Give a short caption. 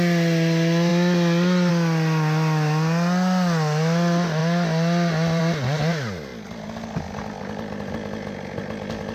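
Two-stroke chainsaw idling and blipped a few times.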